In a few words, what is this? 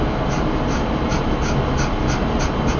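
marker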